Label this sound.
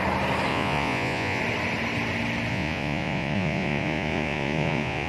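motor hum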